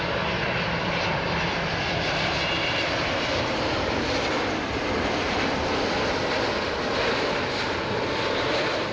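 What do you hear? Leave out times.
Twin-engine jet airliners on final approach with gear down, passing low overhead.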